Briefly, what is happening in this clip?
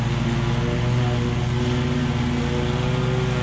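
Engine of a stand-on zero-turn mower running steadily under load while mowing tall grass.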